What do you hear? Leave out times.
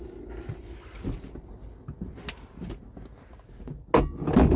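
A hard plastic cab interior panel being handled in a truck cab.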